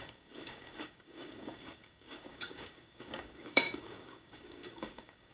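Metal spoon clinking and scraping in a ceramic bowl of cereal and milk, faint, with a sharper clink about three and a half seconds in.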